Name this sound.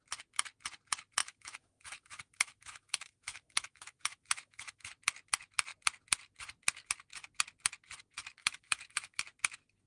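sewing machine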